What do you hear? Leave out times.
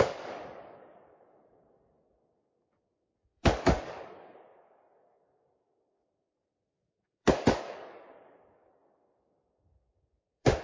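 AR-style rifle fired in double taps.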